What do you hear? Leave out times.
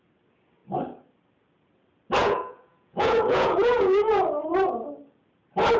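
Siberian husky barking in a loud, drawn-out, wavering voice: short barks mixed with long howl-like calls that rise and fall in pitch, in several bouts separated by short pauses.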